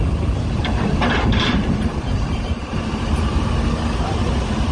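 Tour bus engine running as the bus drives slowly up the ferry's vehicle ramp, a steady low rumble, with a short hiss about a second in.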